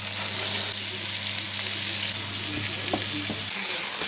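Steak sizzling in a hot frying pan, a steady hiss that starts suddenly, with a few light clicks of a fork against the pan about three seconds in.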